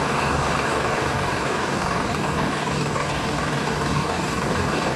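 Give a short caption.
A tractor engine running steadily.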